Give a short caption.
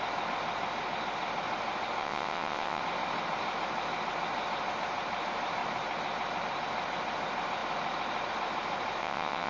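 A heavy vehicle's engine running steadily, with no rise or fall in level.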